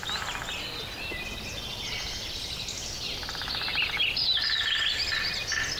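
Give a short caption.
Mixed songbird chorus: several birds singing and calling over one another in short phrases and chirps.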